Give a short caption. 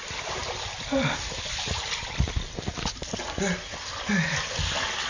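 Ice water sloshing and splashing in a bathtub as a man settles into it, with clicks of ice and water against the tub. Several short breathy sighs and gasps are heard, his breathing caught by the shock of the ice-cold water.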